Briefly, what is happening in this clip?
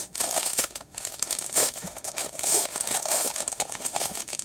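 Foil trading-card pack wrapper crinkling and tearing as it is ripped open and the cards are pulled out.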